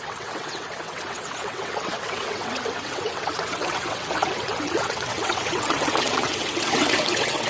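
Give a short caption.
Shallow brook with muddy water rushing and splashing over a low rock ledge.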